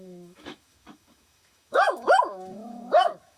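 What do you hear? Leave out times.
A dog vocalising in drawn-out howling whines.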